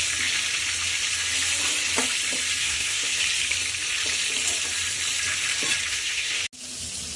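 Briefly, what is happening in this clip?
Chicken pieces sizzling as they fry in hot oil in a metal wok, with a metal utensil clicking and scraping against the pan as the pieces are turned and lifted out.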